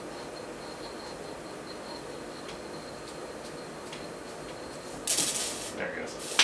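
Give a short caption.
Compressed-air blow gun pushed into an oil fitting of a Bridgeport milling machine, blowing air through a way-oil passage that had been clogged with old grease.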